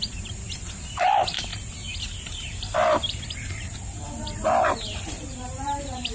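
Chicks peeping in many faint, quick high chirps, with three louder short calls about a second and a half apart.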